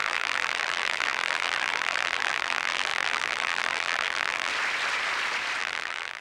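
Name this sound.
audience applause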